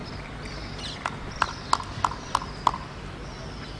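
Footsteps of hard-soled shoes clicking on paving: about six quick, even steps, roughly three a second, starting a little after a second in.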